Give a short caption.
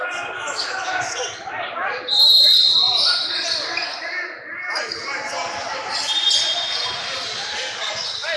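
Basketball game sounds in an echoing gym: a ball dribbling on a hardwood court, players' and spectators' voices, and several short high-pitched squeals through the play.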